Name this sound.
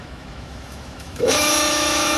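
hydraulic baler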